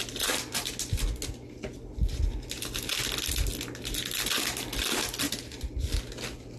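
Foil wrappers of baseball card packs crinkling and tearing as they are handled and opened, in a series of short rustles that are loudest in the first five seconds or so and thin out near the end.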